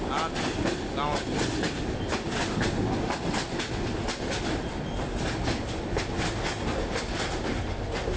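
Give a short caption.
Passenger train running at speed, heard from inside the carriage: a steady rumble with frequent clicks of the wheels over the rail joints.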